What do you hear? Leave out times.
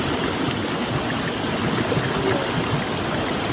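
Shallow stream water running steadily over rocks.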